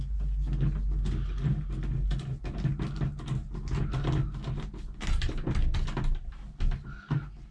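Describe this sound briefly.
Hand screwdriver driving a screw through a metal door-handle rose into a wooden door.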